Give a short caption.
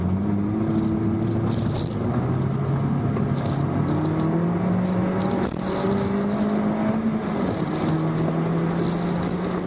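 Interior of a 2011 MINI Cooper S (R56 LCI) under hard driving: its 1.6-litre turbocharged four-cylinder engine's revs climb in steps through the gears and fall back for corners, several times over. Hiss of tyres on the wet track runs underneath.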